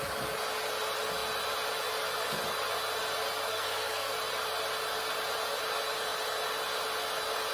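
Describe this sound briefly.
Hot air styling brush running, its fan blowing steadily with a constant motor whine.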